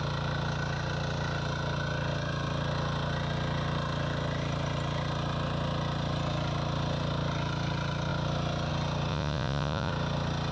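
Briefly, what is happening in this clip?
Shrachi walk-behind power weeder's small engine running steadily under load while its rotary tines till soil between crop rows.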